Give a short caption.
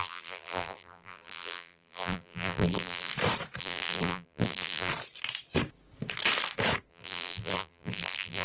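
Thick slime squished, stretched and folded by hand, giving irregular bursts of crackling sizzles and bubble pops.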